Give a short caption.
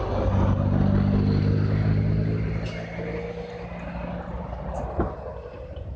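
Vehicle engine running.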